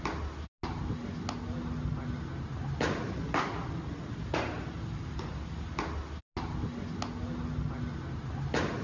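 Baseballs popping sharply into leather gloves as pitches and return throws are caught, about ten pops, the loudest a pair about half a second apart that comes twice. A steady low background hum runs under them, and the sound cuts out briefly twice.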